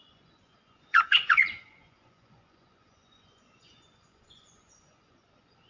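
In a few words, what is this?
bulbul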